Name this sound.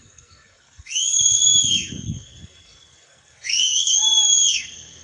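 whistle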